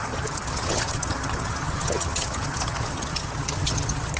cracking brush action, Polesie, Łódź, Poland - cracking brush action, Polesie, ?ód?, Poland
the sound of walking through dead brush made during a sound workshop in Lodz organized by the Museum Sztuki.
4 April